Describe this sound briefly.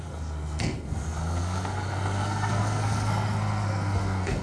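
Heavy diesel engine of earthmoving machinery running hard under load.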